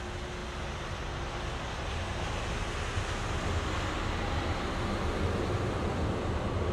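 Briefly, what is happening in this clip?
City street traffic.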